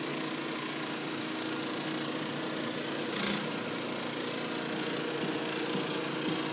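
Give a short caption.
Industrial mattress quilting machine running, its needle head stitching a padded panel.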